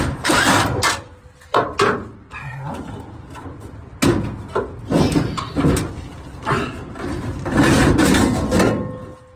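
Sheet metal scraping and rattling in irregular bursts as a dryer's coiled heating element is slid out of its metal heater housing.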